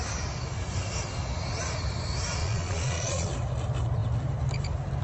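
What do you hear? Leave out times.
Electric ducted fan of an E-flite F-16 70mm RC jet whining faintly, its pitch wavering as the throttle is worked on the landing approach.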